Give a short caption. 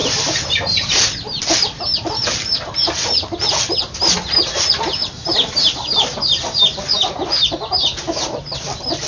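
A short grass hand broom sweeping a dirt floor in quick, repeated strokes, with chickens clucking.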